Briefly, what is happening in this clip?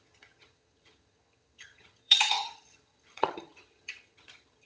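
A person chewing seafood and eating with chopsticks: soft chewing and smacking with scattered short clicks.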